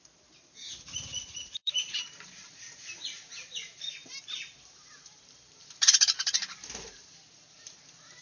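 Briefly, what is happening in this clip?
Budgerigars chirping and chattering in short bursts.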